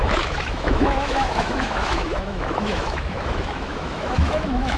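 Water splashing and lapping around a wooden fishing boat in shallow water, with a stream of water falling from the boat's side into the river, and faint distant voices. A single low thump about four seconds in.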